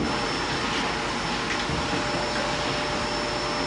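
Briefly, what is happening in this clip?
Heavy rain and hail pouring down steadily, with a few sharp taps of stones striking close by.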